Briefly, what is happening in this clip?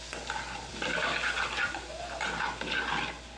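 White plastic slotted spoon stirring a shrimp, tomato and paprika filling as it sautés in a metal pot, scraping round the pan in repeated strokes over a steady sizzle.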